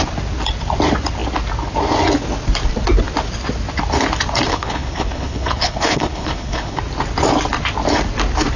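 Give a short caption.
Close-miked eating sounds: slurping spicy chili broth from a bowl and chewing, with chopsticks clicking against the bowl.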